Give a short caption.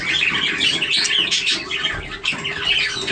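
Several budgerigars chattering and squawking in a cage.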